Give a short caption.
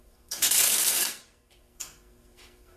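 Wire-feed welder arcing on a steel C-channel frame.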